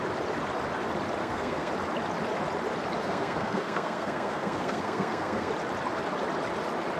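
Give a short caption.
Shallow, clear stream flowing steadily over a bed of pebbles and stones, a continuous burbling rush of water.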